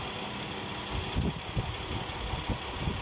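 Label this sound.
engine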